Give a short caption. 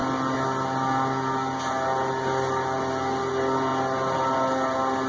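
Steady, unchanging hum with a stack of overtones, like an electric motor or mains hum.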